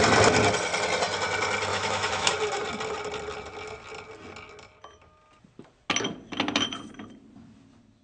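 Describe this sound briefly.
Metal workshop machine sounds in turn.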